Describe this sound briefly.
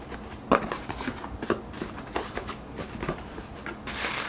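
Cardboard box and bubble wrap being handled while unpacking: scattered crinkles and taps.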